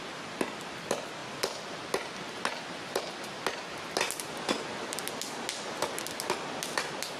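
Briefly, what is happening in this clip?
Hatchet chopping into a black walnut block on a wooden stump, hewing away waste wood to rough out a kuksa cup blank.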